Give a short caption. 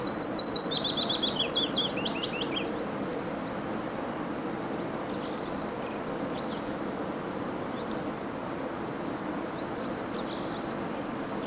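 A small songbird singing.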